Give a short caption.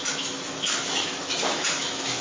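Water running from a kitchen tap into a metal sink, with a few sharp clinks of kitchenware.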